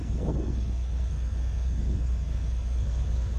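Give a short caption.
A 2017 GM L83 5.3-litre V8, swapped into a Jeep Wrangler LJ, idling steadily. Wind gusts on the microphone now and then.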